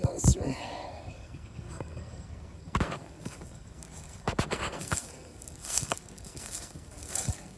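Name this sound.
footsteps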